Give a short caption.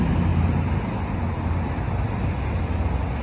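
Steady city road traffic: a continuous low rumble of passing cars that swells a little now and then as vehicles go by.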